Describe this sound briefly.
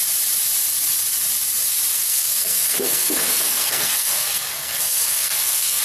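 Dosa batter sizzling loudly on a hot tawa as it is spread in circles with a ladle.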